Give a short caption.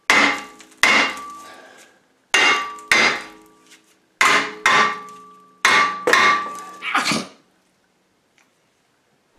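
A short, heavy hammer striking the hub face of a rust-seized rear brake rotor on a 2014 Subaru Outback, between the wheel studs. The cast-iron rotor rings after each blow. There are about seventeen blows in two runs.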